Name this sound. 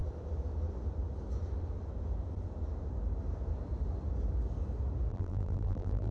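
subway train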